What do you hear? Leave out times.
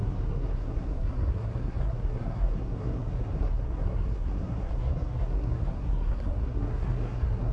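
Steady drone of a 2016 Kenworth T680 semi truck cruising, heard inside the cab: its Paccar MX-13 diesel engine running with road noise, a strong low rumble under a few steady hum tones.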